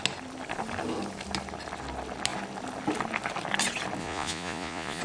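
A pot of pig's trotters in black vinegar sauce bubbling on the boil, with many small sharp pops as bubbles burst.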